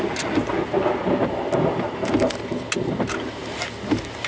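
Wind and rain noise on a car under a severe thunderstorm, heard from inside, with irregular sharp taps scattered throughout.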